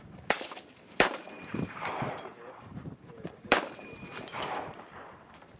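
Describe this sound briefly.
Four loud handgun shots at uneven intervals.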